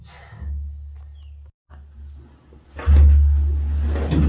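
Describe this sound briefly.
A metal pipe wrench being set on and worked against a hose bib fitting at the bottom of a well tank.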